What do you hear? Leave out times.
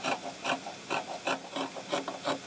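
Fabric scissors snipping through sweatpants fabric.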